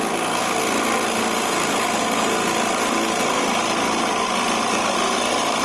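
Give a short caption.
Drill press starting up and running with a steady hum.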